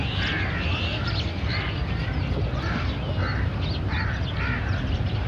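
Crows cawing repeatedly amid other short bird calls, over a steady low rumble.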